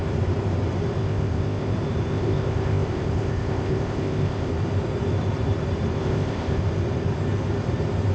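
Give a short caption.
Steady cockpit drone of an Airbus A320 full flight simulator on a single-engine approach: constant simulated airflow and engine noise with a low hum, unchanging throughout.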